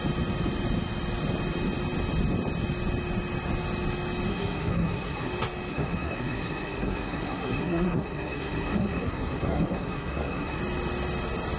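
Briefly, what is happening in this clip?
Massey Ferguson tractor's diesel engine running steadily while powering the hydraulic ram that tips a heavily loaded sand trolley.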